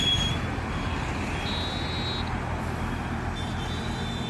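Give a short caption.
Swaraj farm tractors' diesel engines running steadily as they drive past on the road, amid passing traffic.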